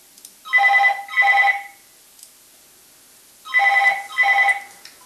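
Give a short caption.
A telephone ringing in a double-ring pattern.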